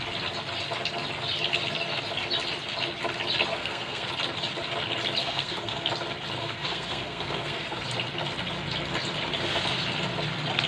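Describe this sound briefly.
Whole eggplants sizzling over a charcoal fire, a steady hiss with many fine crackles and pops.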